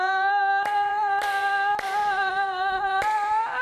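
A voice holding one long sung note with a slight waver, sliding upward just before it breaks off at the end. About five sharp hand claps land on it at uneven moments.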